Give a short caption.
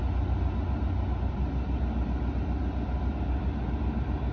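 Siemens Charger SC-44 diesel-electric locomotive running at a standstill, a steady low rumble with no change in pace.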